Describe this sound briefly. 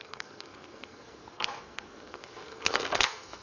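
Gift-wrapping paper crinkling and rustling as a present is pulled open by hand, in irregular bursts.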